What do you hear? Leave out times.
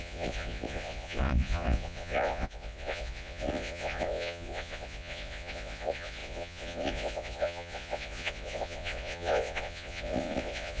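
Water sloshing and bubbling heard underwater while snorkelling, irregular and continuous.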